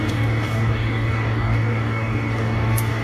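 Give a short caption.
Steady low hum with a thin high tone over it, with scattered light clicks and taps as a smartphone's small parts are handled and pressed into place.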